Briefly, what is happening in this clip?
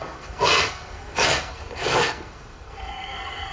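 A karateka's short, forceful, hissing exhalations, each timed to a technique of a kata.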